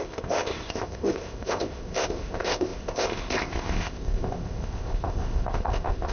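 Chalk writing on a blackboard: a run of short scratches and taps as letters are written, with a brief lull a little past the middle and a quicker run of strokes near the end.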